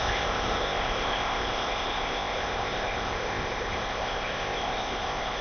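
Zubr FT-P1600 1600 W heat gun running on its first, lower-airflow setting: a steady, even rush of blown air from its fan.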